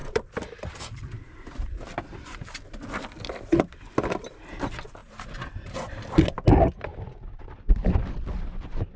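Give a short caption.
A caver crawling over loose gravel and rubble in a low cave crawlway: irregular scraping and crunching of stones.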